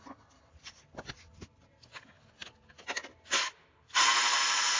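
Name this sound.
power tool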